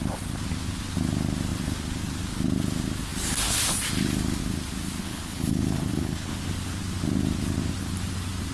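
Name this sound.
cat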